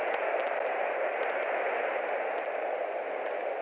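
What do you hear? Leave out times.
Steady, even rushing hiss picked up by the nest camera's microphone.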